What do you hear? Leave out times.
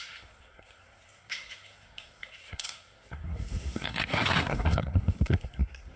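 A kitten pawing at a plastic treat-puzzle feeder, making light, scattered plastic clicks and rattles.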